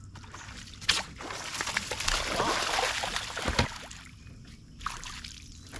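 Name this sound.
fish splash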